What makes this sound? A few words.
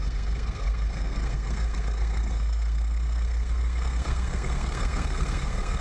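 aircraft engine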